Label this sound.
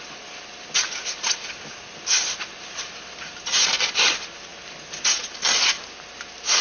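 snow shovel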